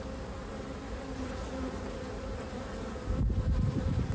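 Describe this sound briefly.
Honeybees buzzing around an open hive, a steady hum from the mass of bees on the frames.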